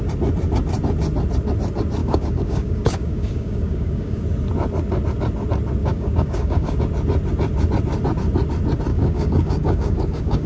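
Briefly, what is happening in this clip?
A coin scraping the scratch-off coating from a lottery ticket: rapid, continuous rubbing strokes, over a steady low rumble.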